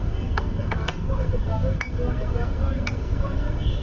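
Busy street ambience: a steady low traffic rumble and background voices, with about five sharp, irregular ticks of metal utensils at the street-food cart.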